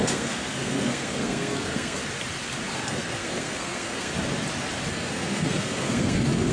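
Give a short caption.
Thunder rumbling in low, rolling peals.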